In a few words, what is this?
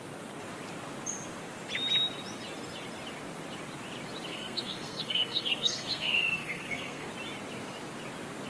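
birds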